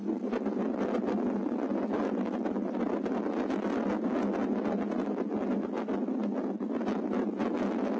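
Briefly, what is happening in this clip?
Gale-force wind buffeting the microphone of a rifle-mounted thermal scope, a steady rushing noise.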